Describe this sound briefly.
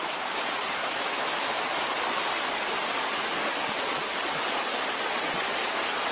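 Muddy brown floodwater rushing over loose stones down a lane that has become a torrent: a steady, even rush of water with no let-up.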